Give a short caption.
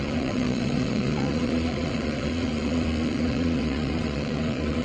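Cat hydraulic excavator's diesel engine running steadily as it digs, its pitch dipping slightly now and then under hydraulic load.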